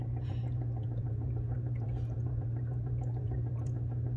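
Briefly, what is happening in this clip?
Aquarium pump running with a steady low hum, water trickling and bubbling over it with scattered small ticks.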